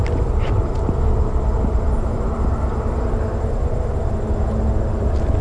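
Steady low rumble of outdoor background noise, with a few faint clicks in the first second.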